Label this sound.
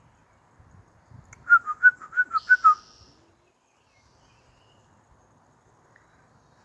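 whistling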